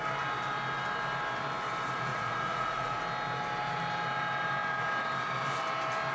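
Model railroad train running on the layout, with a steady sound of several held tones over a low hum that stops near the end.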